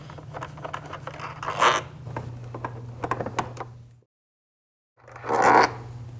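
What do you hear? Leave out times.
Screwdriver backing out the small Torx screws of a motorcycle's inner fairing: scattered scratchy scrapes and clicks of the bit and the screw threads, over a steady low hum.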